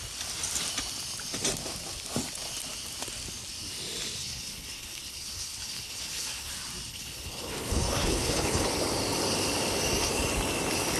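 Bread, slices of luncheon meat and an egg omelette sizzling in a frying pan on a camp stove, with a couple of light knocks about one and a half seconds in. About seven and a half seconds in, a louder, fuller steady hiss comes in.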